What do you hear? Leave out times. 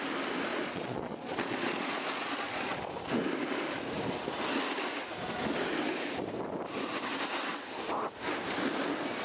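Skis sliding and scraping over snow during a downhill run, mixed with wind rushing over the camera microphone.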